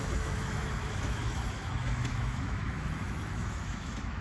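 Small kid's dirt bike riding away across a grass field, its motor running steadily under a haze of outdoor noise.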